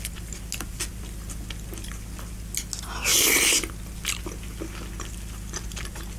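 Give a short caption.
Close-miked chewing and biting of soft steamed buff momos dipped in a wet chutney.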